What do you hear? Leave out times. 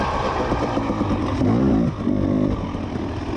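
Off-road motorcycle engine revving up and down over and over, the pitch climbing and falling with each burst of throttle.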